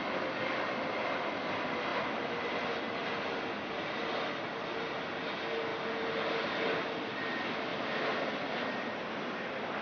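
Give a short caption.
Jet engines of a heavy wide-body airliner.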